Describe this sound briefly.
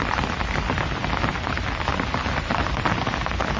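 Steady rain falling: an even hiss of many small drops pattering, with no let-up.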